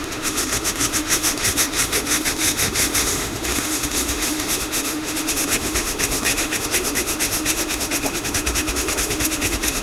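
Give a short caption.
A brush scrubbing leftover solder flux off a Technics turntable's pitch-fader circuit board with PCB cleaner.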